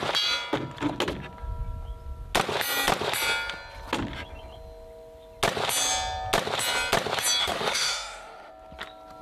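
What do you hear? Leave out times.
AR-15 rifle fired in about five rapid strings of shots, the hits ringing steel targets, which keep ringing in the pauses between strings. The rifle is cycling reliably, without a malfunction.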